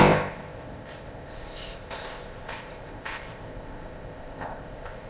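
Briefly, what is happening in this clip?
Kitchen handling noises.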